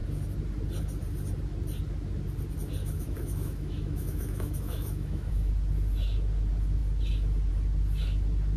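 Coloured pencil scratching across drawing paper in short sketching strokes, over a steady low hum that gets louder about five and a half seconds in.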